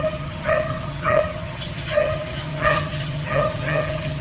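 Permese (Persian-Siamese) kitten mewing repeatedly in short, high calls, about one every half second to second. Faint clicks from kibble being eaten sound alongside.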